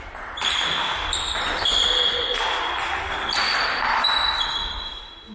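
Table tennis rally: the ping-pong ball clicks off the bats and the table, several hits about half a second to a second apart, echoing in a large sports hall.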